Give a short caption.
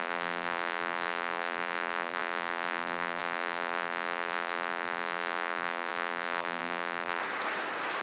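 Large audience applauding steadily, a dense even clapping that neither builds nor fades.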